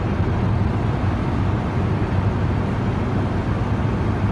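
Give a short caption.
Steady road noise from a car driving along a motorway, heard from inside the car: a low, even rumble with hiss above it and no words.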